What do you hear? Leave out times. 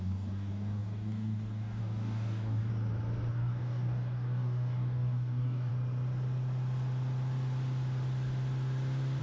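Yamaha 60 horsepower outboard motor running under throttle.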